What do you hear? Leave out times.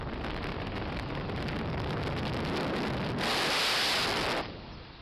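Heavy wind buffeting the microphone of a camera held out of the window of a car moving at highway speed: a loud, steady rush of air.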